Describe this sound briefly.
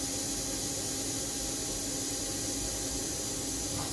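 Fanuc Robodrill vertical machining center running during a Z-axis repeatability test: a steady high hiss over a faint hum.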